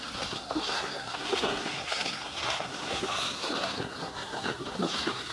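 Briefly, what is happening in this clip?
Bare feet wading through ankle-deep seawater at the shoreline, with small splashes and trickling water at each step.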